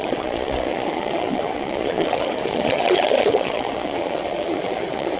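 Shallow rocky stream running steadily over stones, a little louder about two and a half seconds in, cut off suddenly just before the end.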